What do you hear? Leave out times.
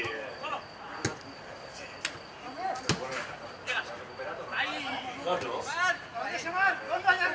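Players shouting across an outdoor football pitch, with several sharp knocks of the ball being kicked.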